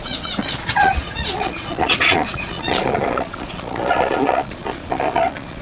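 French bulldog puppies play-fighting, letting out a short falling whine about half a second in and then several bouts of growling and grunting.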